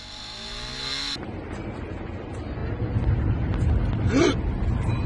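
Motorcycle engine revving and rising in pitch as it accelerates. After a cut, a steady low rumble of road and engine noise inside a car, with one brief sharp rising sound about four seconds in.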